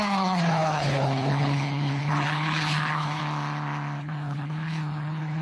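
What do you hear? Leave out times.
Off-road racing buggy's engine running hard.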